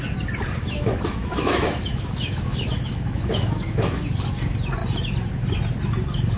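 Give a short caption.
Chickens calling with many short, high, falling cheeps. Two brief splashes come as leaf-wrapped rice cakes are dropped into a pot of water, over a steady low rumble.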